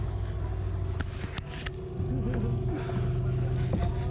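Small fishing boat's outboard motor running steadily, its hum rising slightly in pitch about two seconds in, with a few sharp clicks about a second in.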